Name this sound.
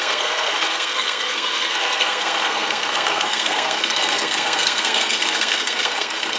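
milling machine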